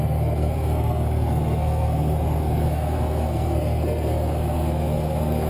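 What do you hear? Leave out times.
Cessna 172's piston engine and propeller, heard from inside the cabin.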